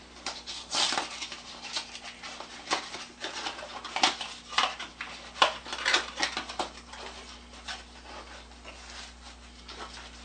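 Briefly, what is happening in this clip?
Scattered rustles, clicks and knocks of someone moving about a workshop and handling a cardboard box of nitrile gloves.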